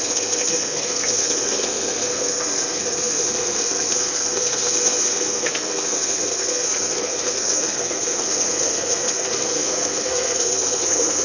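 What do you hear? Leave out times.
Aquarium sponge filter running: a steady hiss of water and bubbles with faint scattered ticks, over a steady hum.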